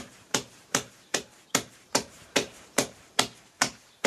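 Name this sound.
dough slapping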